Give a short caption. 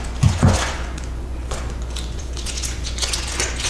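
Small plastic packaging bag crinkling and rustling as it is opened.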